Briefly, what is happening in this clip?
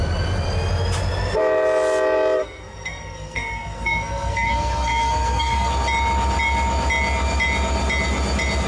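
Diesel freight locomotive pulling a rail train past, its engine rumbling low while the cars roll by. Its horn blows several times.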